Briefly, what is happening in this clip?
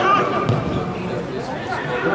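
Men's voices calling out across a largely empty football stadium.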